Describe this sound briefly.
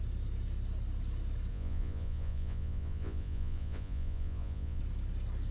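Charter fishing boat's engine running with a steady low drone.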